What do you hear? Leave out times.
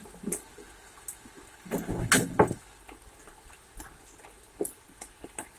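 Eurasian red squirrel feeding at a wooden seed tray, rummaging through the seeds and cracking sunflower husks: scattered small clicks and crackles.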